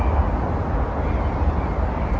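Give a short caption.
Steady wind rumble on the microphone.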